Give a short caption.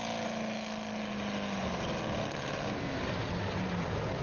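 Off-road trial truck's diesel engine running hard at high revs as the truck crawls over rough ground.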